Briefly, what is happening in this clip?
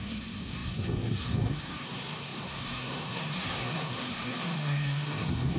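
Nissan Patrol Y60's 4.2-litre TD42 straight-six diesel working under load up a muddy slope, its note dropping in pitch.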